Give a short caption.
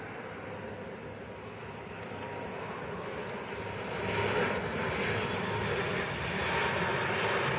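Boeing 747-400's four Rolls-Royce RB211 turbofans passing low overhead on landing approach.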